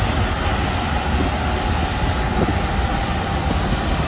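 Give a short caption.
Steady low rumble of a road vehicle driving, engine and road noise heard from inside the vehicle.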